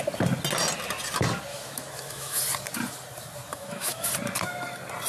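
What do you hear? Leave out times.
Hand vegetable peeler scraping the skin off a green papaya in many short strokes at an uneven pace.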